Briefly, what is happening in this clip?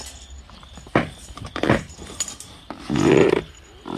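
Kittens in harnesses scuffling on a fabric blanket: rustling with scattered small clicks and jangles of harness and leash clips.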